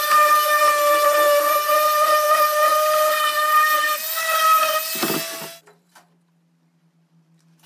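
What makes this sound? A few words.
power tool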